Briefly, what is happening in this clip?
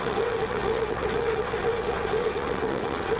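Borewell drilling rig's machinery running with a steady heavy drone.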